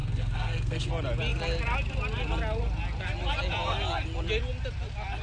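People talking over a steady low rumble of vehicle engines.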